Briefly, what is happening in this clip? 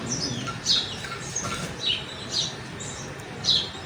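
Birds chirping.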